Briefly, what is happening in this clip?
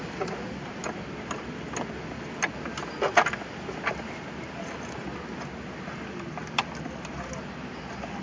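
Scattered small metal clicks and taps as a new car battery's terminal and hold-down clamp are handled and fitted into place, over a steady low background hum.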